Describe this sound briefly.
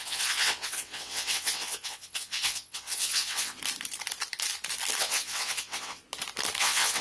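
Foil booster-pack wrapper of Yu-Gi-Oh! trading cards being torn open and handled: irregular crinkling and crackling of the foil.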